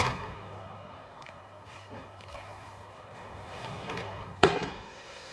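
Two sharp knocks, one just after the start and one near the end, over a faint steady hum with a few small clicks between them.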